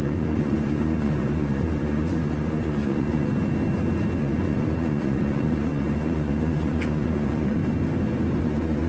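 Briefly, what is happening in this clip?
Steady cabin noise of a jet airliner in cruise, heard from a window seat beside the underwing turbofan engine: an even low rumble and rush of air with a faint high steady tone above it.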